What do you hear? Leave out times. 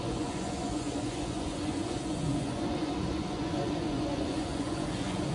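Steady machinery hum with a constant low drone, running evenly throughout.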